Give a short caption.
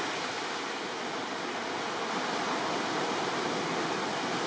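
Caribbean sea waves breaking on rocks and a sandy shore: a steady rush of surf that swells and eases with each set of waves.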